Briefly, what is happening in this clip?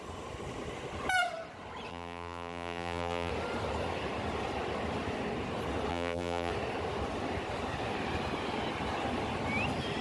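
Freight train of tank wagons rolling past at speed.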